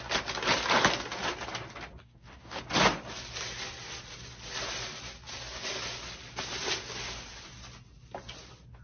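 Packaging rustling and crinkling as a leather document holder is unwrapped and pulled out by hand, with irregular clicks and knocks from the handling.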